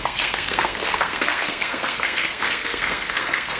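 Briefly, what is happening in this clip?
A roomful of young novice monks applauding: dense clapping of many hands.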